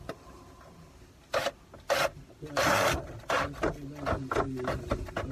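Hand tool tightening the check valve on a sump pump's PVC discharge riser: a few rubbing scrapes starting about one and a half seconds in, then a run of quick clicks and rattles.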